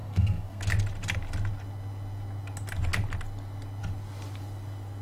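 Computer keyboard keys being pressed in scattered single clicks, roughly one a second, over a steady low electrical hum.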